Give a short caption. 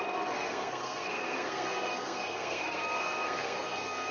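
Corded electric leaf blower running steadily, a rush of air with a high motor whine, blowing loosened debris off artificial turf.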